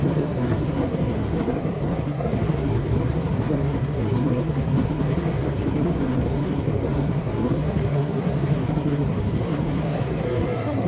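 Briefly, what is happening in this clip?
Canal express boat's diesel engine running steadily at speed, with water rushing along the hull and wind on the microphone.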